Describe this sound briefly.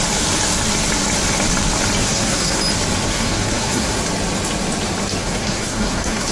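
Bajji, gram-flour batter fritters, deep-frying in hot oil in a pan: a steady crackling sizzle.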